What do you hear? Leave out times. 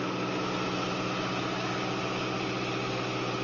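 Motor-driven pepper grinding mill running steadily with a hum, grinding peppercorns into powder.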